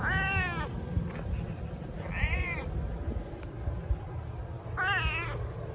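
A domestic cat meowing three times, about two seconds apart, each meow short and rising then falling in pitch.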